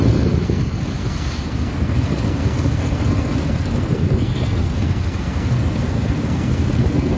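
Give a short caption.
Riding in an open-sided auto-rickshaw: its small engine runs steadily under a heavy rumble of road and wind noise.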